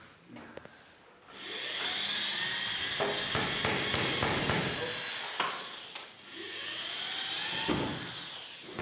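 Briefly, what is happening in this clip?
Handheld power drill run against a wall board.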